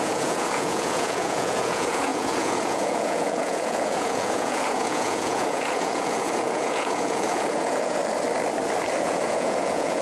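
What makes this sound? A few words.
skateboard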